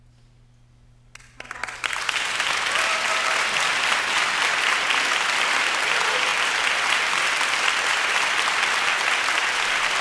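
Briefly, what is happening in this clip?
Concert audience applauding at the close of a performance.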